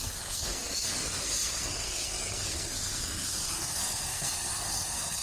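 Footsteps at a walking pace, about two crunching steps a second, over a low steady rumble. From about halfway a motor vehicle's engine hum comes in under the steps.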